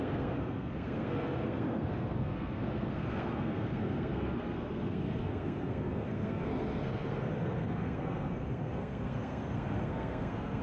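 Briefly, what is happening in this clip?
Airbus A320-214's two CFM56-5B turbofan engines at takeoff thrust.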